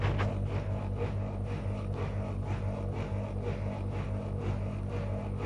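Whirlpool FL 5065 front-loading washing machine turning its drum slowly before the spin: a steady motor hum, with the wet laundry tumbling and swishing about twice a second.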